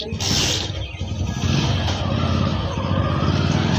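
A motor vehicle's engine rumbling steadily for about three seconds, after a short breathy burst near the start.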